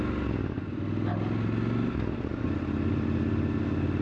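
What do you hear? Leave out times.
Triumph Scrambler 1200 XC's 1200 cc parallel-twin engine running on the move, its pitch climbing and dropping in steps as the rider works the throttle and changes gear.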